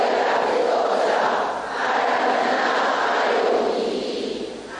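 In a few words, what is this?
group chanting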